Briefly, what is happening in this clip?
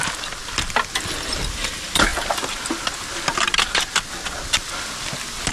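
Ice axe picks and crampon points striking a frozen waterfall during ice climbing.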